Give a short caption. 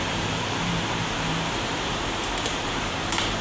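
Steady room hum and hiss, with a few faint, short clicks as a small screwdriver works the screws of a laptop's hard drive bay and the parts are handled.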